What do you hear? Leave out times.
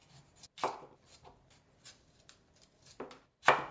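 Chef's knife cutting through raw kohlrabi onto a wooden cutting board: separate sharp chops at uneven intervals.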